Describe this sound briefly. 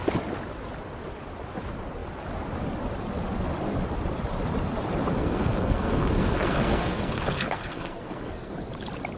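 Water surging and splashing in rushing swells.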